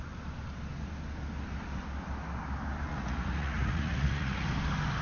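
Nordex N90 wind turbine running, its rotor blades whooshing as they sweep round. The whoosh swells in the second half over a steady low rumble.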